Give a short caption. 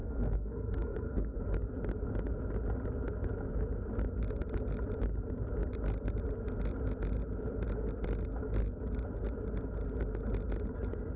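Riding noise from a moving bicycle: a steady deep wind rumble on the microphone, with tyre and road noise and frequent small rattles and clicks from the bike over the surface.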